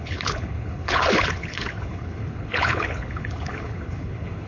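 Lake water splashing twice in short swishes, the first about a second in and the louder, the second near the middle.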